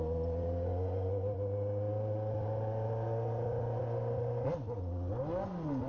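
Yamaha XJ6's 600 cc inline-four running through a 3-inch Atalla 4-into-1 straight pipe with no silencer, while the bike is ridden. The engine note climbs slowly, then gives a quick rev up and back down near the end.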